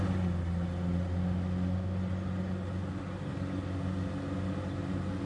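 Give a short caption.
Kubota DC-70Plus rice combine harvester's diesel engine running steadily as the machine harvests, a constant low drone.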